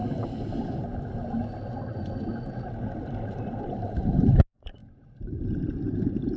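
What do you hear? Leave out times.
Scuba regulator breathing heard underwater.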